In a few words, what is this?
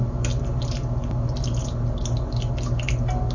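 soup pouring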